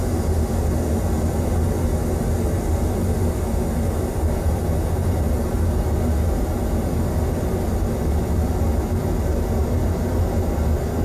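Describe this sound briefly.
Pink noise test signal played through an auditorium's sound system as a steady, even hiss, used for room EQ measurement. Its highs dim slightly early on as the graphic EQ's upper bands are pulled down.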